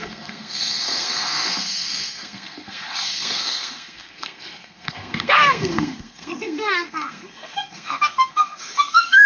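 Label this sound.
pouring grain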